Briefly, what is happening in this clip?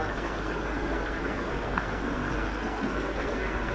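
Steady, even outdoor hiss of water, with no single event standing out.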